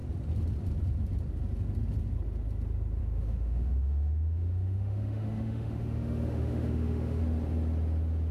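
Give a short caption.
Light aircraft's engine and propeller heard from inside the cabin during a takeoff from grass.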